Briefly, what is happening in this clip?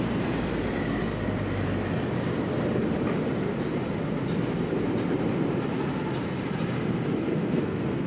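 Steam locomotive passing at speed, working hard.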